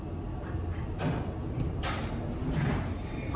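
Crispy bloomer bread being bitten and chewed close up: four short crunches about a second apart, with a brief 'mm' on the last one.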